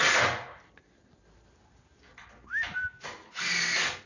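A short whistle about three seconds in that rises in pitch and then holds briefly, between louder bursts of rushing noise at the start and near the end.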